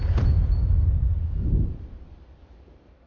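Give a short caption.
Trailer-style sound-design boom.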